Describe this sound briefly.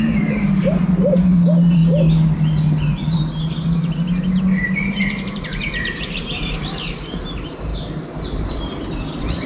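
Crickets trilling steadily at a high pitch, with scattered faint chirps.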